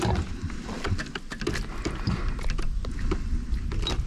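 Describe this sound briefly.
Scattered clicks and knocks of hands handling a rubber-mesh landing net and unhooking a small bass.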